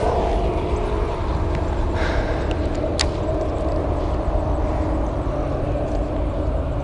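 A steady low rumble with a faint hum under it, like distant engine noise, behind the handling of a baitcasting rod and reel. There is a bump of handling noise as the cast is made at the start, and a single sharp click about two and a half seconds in.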